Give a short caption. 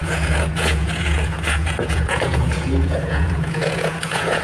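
Scissors snipping and cutting through paper, with the sheet rustling and scraping as it is turned between cuts.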